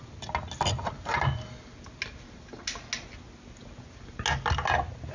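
Light metal clicks and clinks of an Autolite 4100 carburetor's booster venturi cluster being handled and set into place on the cast carburetor body, with a few louder knocks about a second in and near the end.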